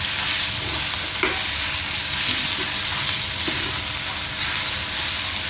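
Potato and pea stuffing sizzling in oil in a stainless steel pan while a steel spatula stirs and scrapes through it, with one sharp clink of the spatula against the pan about one and a half seconds in.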